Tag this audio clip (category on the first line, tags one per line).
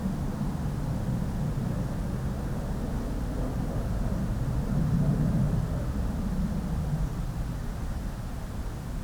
Soundscapes > Nature
alice-holt-forest
artistic-intervention
data-to-sound
modified-soundscape
natural-soundscape
soundscape
weather-data